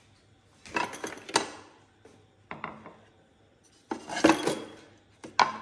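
Plates clattering against each other as they are lifted out of a plastic dish drainer and stacked on a stone countertop: four or five short bursts of clinks and knocks with pauses between them.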